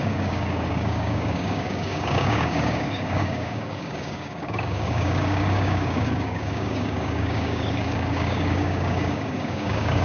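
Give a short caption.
Tractor diesel engine running steadily while pulling a tillage implement through the field, a low steady drone.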